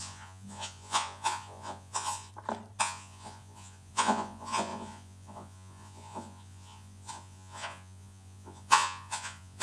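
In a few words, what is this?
spoon stirring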